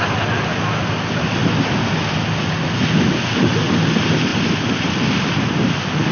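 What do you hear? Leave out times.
Steady rushing noise of a vehicle moving through floodwater, water washing around it, mixed with wind buffeting the microphone at the open window.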